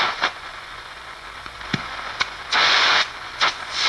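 Schaub-Lorenz Goldy 58 tube radio's loudspeaker giving short bursts of hiss and static with a few sharp clicks, as the dial is tuned across the shortwave band between stations.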